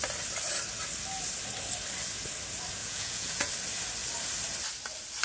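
Water boiling in an aluminium pan over a wood fire, butterfly pea flowers steeping in it: a steady bubbling hiss, with a few sharp crackles from the burning wood.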